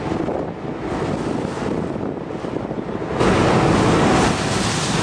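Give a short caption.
Wind buffeting the microphone over the steady rush of water along the hull of a car ferry under way.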